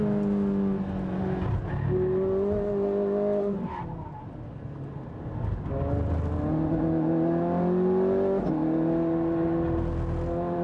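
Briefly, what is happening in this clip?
Ferrari F430 race car's V8 engine heard from inside the cockpit, pulling hard on track with a few gear changes.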